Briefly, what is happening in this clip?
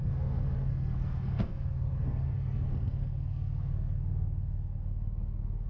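2006 Dodge Ram 3500 pickup's engine idling steadily.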